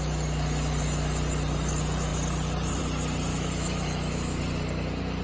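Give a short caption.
Mosaic floor grinding machine running steadily: an even, low machine drone with a few steady low tones under a wash of grinding noise.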